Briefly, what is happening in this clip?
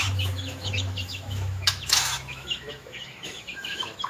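Free-range village chickens (ayam kampung) feeding.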